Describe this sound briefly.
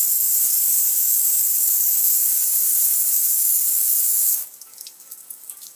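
Steady hiss of a high-pressure water jet from a spray wand hitting a gas grill, with water splashing.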